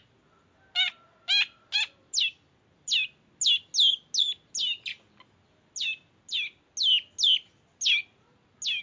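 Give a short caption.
Long-tailed shrike (cendet) singing hard.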